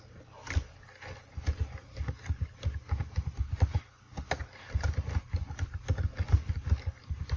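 Typing on a computer keyboard: a quick run of key clicks starting about half a second in, with a short pause around the middle.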